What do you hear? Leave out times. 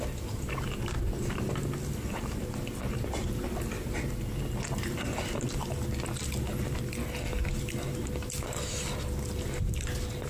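People chewing and biting food at close range.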